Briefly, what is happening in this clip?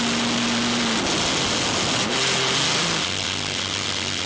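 Small 3D-printed ceramic rocket engine firing: a loud, steady hissing roar that holds for the whole stretch.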